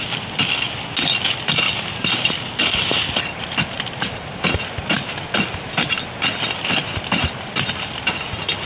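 A machete blade chopping into loose soil in a run of sharp strikes, about two a second, stopping shortly before the end.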